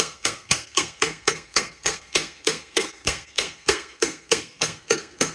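A hammer strikes a metal spatula wedged between a shoe's worn rubber top lift and its leather stacked heel base, in a steady run of about four sharp blows a second, each with a short ring. The blows drive the spatula from the front of the heel toward the back to pry the old top lift off.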